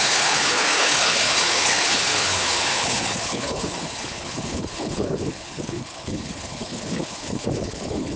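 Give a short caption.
Subaru Impreza WRX STI's turbocharged EJ25 flat-four being revved while parked.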